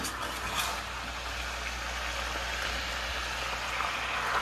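Pork skins starting to fry in lard in a stainless steel pot, a steady sizzle, with a few clinks of a metal slotted spoon against the pot in the first second.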